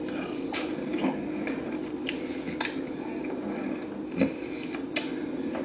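Close-up eating sounds of barbecue ribs picked apart by hand: chewing and wet lip and mouth clicks, with finger licking partway through. A faint steady hum runs underneath.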